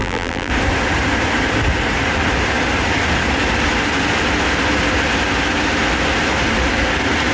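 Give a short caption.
Automatic gantry car wash running its drying stage: a steady, loud rush of air from the blower nozzles over the car.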